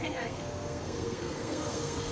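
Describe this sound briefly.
Aircraft engines running: a steady rumble and rush that grows slowly louder, with people's voices around.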